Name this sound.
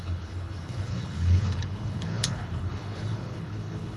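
hand tools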